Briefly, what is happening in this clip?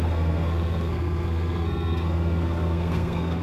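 Scania N230UD Enviro400 double-decker bus heard from on board, its five-cylinder diesel running steadily at cruising speed with a deep hum.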